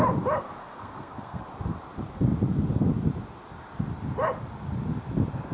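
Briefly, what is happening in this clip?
A dog barking in short bursts.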